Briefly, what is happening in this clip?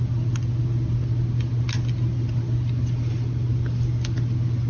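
Steady low hum of a room air-conditioning unit running, with scattered light clicks and small rattles as plastic DIP sockets are fitted into the holes of a circuit board.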